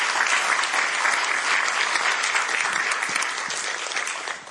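A large audience applauding, dense clapping that fades and stops near the end.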